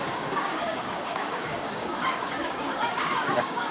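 Background chatter of many children's voices talking at once, steady and indistinct, with no single voice standing out.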